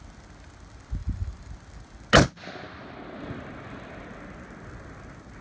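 A single scoped rifle shot about two seconds in, its report followed by a long echo that fades away over several seconds.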